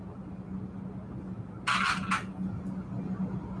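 Hands handling fabric and bias tape, with a short cluster of clicks and rustles about two seconds in, over a steady low hum.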